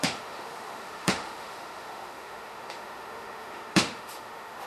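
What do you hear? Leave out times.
Basketball bouncing on a concrete floor: a series of single sharp bounces at uneven intervals.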